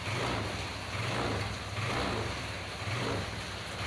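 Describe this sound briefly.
A carbureted Honda Vario 110 scooter's single-cylinder four-stroke engine running.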